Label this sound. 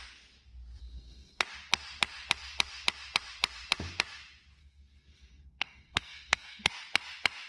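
hammer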